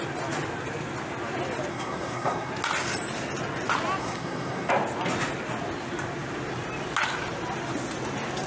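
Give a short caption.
Baseball bat striking pitched balls in batting practice.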